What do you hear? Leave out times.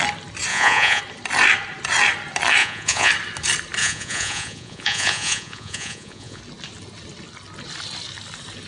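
A metal spatula stirring a vegetable stew in an aluminium wok, scraping and clinking against the pan in bursts of quick strokes.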